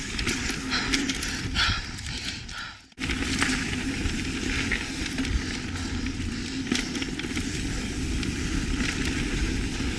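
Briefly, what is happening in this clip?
Mountain bike riding along a dirt singletrack trail: steady noise of the tyres rolling over the dirt and the bike rattling on the bumps, with a low rumble underneath.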